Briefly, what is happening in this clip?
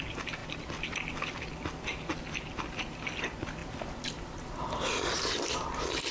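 Close-miked chewing of a mouthful of yukgaejang (spicy beef soup) with rice: soft wet smacks and small mouth clicks.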